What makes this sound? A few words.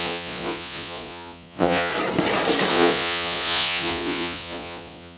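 packing peanuts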